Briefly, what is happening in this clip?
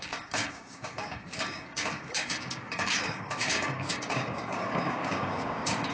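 A key jiggling and clicking in a stuck lock on a metal water-access cover: short metallic clicks and rattles as the key is worked but won't turn.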